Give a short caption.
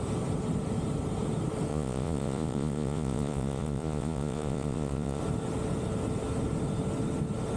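A vehicle engine running at a steady cruising speed: a constant hum over a dense low rumble of wind and road noise, with no change in pace.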